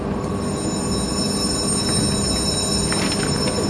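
A steady hum and hiss in a hall during a pause, with a few faint knocks about three seconds in.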